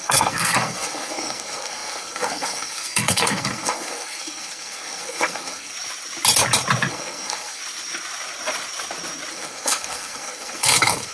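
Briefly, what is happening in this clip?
Dishes being washed by hand.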